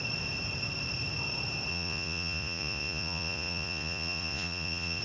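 Steady high-pitched insect drone, unwavering throughout, over a low outdoor rumble, with two faint clicks late on.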